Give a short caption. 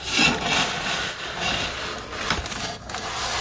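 Cardboard of a Pokémon TCG premium collection box being handled and opened: irregular rubbing, scraping and rustling as the printed sleeve slides and is pulled off, with a few sharp taps and knocks of the box.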